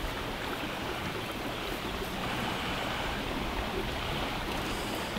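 Steady, even wash of shoreline surf noise.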